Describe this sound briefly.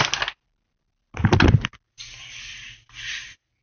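Kitchen handling noise: scattered light clicks and knocks.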